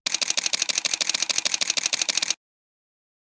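Camera shutter: two single shutter clicks, then a rapid continuous-shooting burst of about a dozen clicks a second for over two seconds, cutting off suddenly.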